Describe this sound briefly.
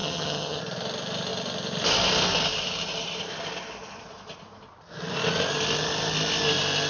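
Electric drill driving a step drill bit through the thin sheet metal of a Weber kettle rotisserie ring, the bit cutting and grinding as it widens the hole toward 1 1/4 inches.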